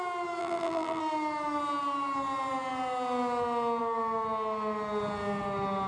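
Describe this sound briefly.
Rooftop electromechanical siren with a mushroom-shaped hood, sounding for a siren test.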